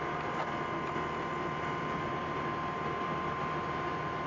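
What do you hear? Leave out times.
A mobile paper-shredding truck's machinery running: a steady mechanical clatter with a constant high whine, and a few light knocks part-way through.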